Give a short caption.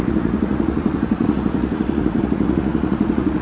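Sport motorcycle engine idling steadily, with no revving.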